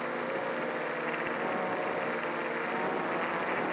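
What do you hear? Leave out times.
Electric motors and propellers of a multirotor drone carrying a heavy payload, heard from its onboard camera: a steady whine whose several tones drift slightly up and down as the throttle adjusts to hold the hover.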